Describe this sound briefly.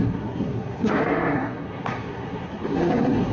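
Machete-style blade hacking and scraping at a compact disc held on a round board, a run of rough, uneven knocks and scrapes.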